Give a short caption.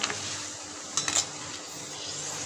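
A perforated metal skimmer spoon stirring whole red chillies in boiling water in a metal pot, scraping and knocking against the pot in a few sharp clicks.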